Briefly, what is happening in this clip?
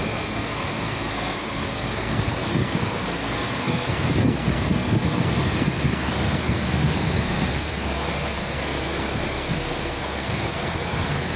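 Pressure washer spraying a wet paved floor: a steady, even hiss of the high-pressure water jet.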